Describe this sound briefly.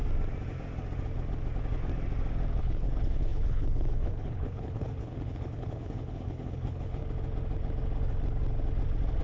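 Snowmobile engine running, its revs rising and falling several times.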